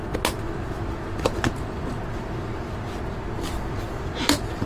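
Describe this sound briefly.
A Rubbermaid plastic food container being handled.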